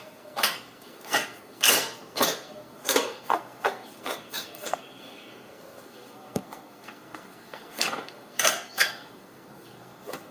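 Old rear brake cable of a Honda Activa scooter being pulled up out of the body by hand: a series of short scraping rubs and knocks as the cable drags through the frame, in quick pulls, a pause with one sharp click, then a few more pulls near the end.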